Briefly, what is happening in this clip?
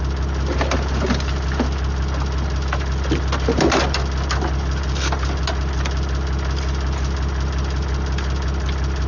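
Toyota Land Cruiser 80 engine idling steadily.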